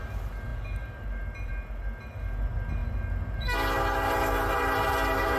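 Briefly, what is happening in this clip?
Nathan P5 air horn on a CN SD60 diesel locomotive sounding for a grade crossing as the train approaches.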